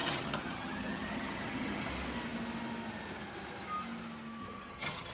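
Garbage truck's engine running steadily as it drives slowly up the street, getting louder in the second half, with a high hiss of air from its air brakes about halfway through.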